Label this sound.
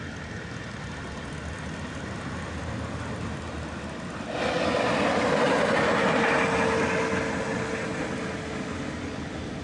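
train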